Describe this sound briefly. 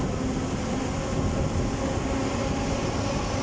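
Engine and road noise of a moving vehicle, heard from on board: a steady engine hum whose pitch drifts a little.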